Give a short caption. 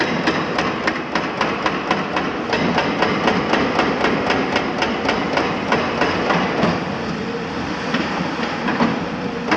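Excavator-mounted hydraulic breaker hammering concrete in long runs of rapid, regular blows, stopping briefly a few times.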